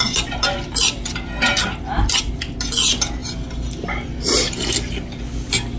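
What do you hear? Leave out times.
A metal spoon clinking and scraping against small stainless steel bowls during a meal.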